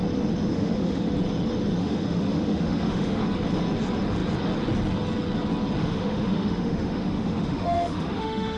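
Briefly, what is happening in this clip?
Police cruiser at about 120–130 mph, a steady loud din of engine, tyre and wind noise heard from inside the car.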